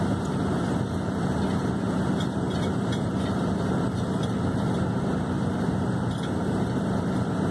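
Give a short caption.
Casagrande C6 drilling rig drilling with a down-the-hole air hammer: a loud, steady din of the hammer and its air blast over the rig's engine.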